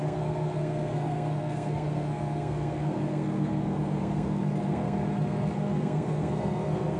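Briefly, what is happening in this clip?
Bus engine and road noise heard from inside the passenger cabin, a steady drone with a humming engine note.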